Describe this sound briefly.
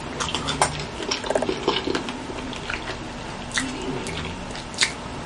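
Soft chewing and lip smacks with scattered small clicks and crackles of blue crab shell being picked apart by fingers.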